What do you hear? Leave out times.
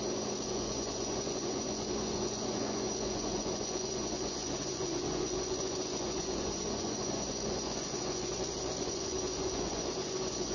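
Flux-cored arc welding: the arc running without a break as a loud, steady hiss with a thin high-pitched tone held throughout.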